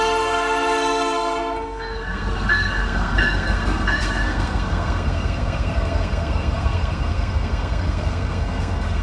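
Norfolk Southern diesel locomotive's multi-tone air horn sounding a held chord that cuts off a little over one and a half seconds in, followed by the steady rumble of the locomotive and train rolling past.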